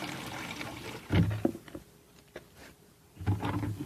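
Water poured from a jug into a plastic bucket onto water-absorbing polymer granules. The pouring stops about a second in, followed by a few dull knocks and handling of the plastic bucket.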